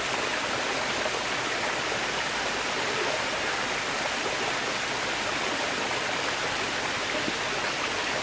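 A steady, even rushing noise with no calls in it, like running water.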